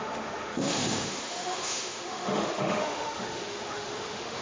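Air-powered valve and diving nozzle of a semi-automatic volumetric liquid filling machine working: a sudden hiss of air about half a second in, with a brighter hiss within it, then two short knocks a little past halfway.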